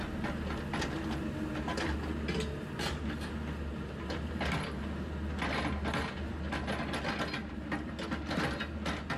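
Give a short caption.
Mini excavator's diesel engine running steadily while its steel bucket knocks and scrapes against a yellow-painted parking-lot pole, prying it loose.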